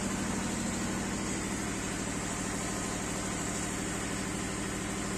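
An engine idling steadily with an even, regular throb.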